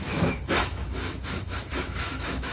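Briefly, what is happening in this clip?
Microfiber cloth rubbing leather restorer cream into a leather car seat: faint, repeated wiping strokes of cloth on leather.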